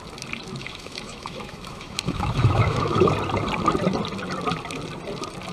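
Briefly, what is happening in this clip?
Scuba diver breathing through a regulator underwater.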